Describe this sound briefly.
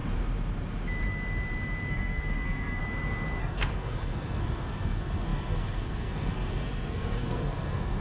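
Commercial microwave oven running with a steady hum over a low rumble of street traffic.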